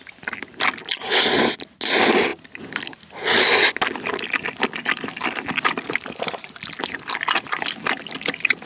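Close-miked eating of wheat-flour tteokbokki rice cakes in a thick spicy sauce: three loud wet slurps about one and a half, two and a half and three and a half seconds in, then steady sticky, wet chewing.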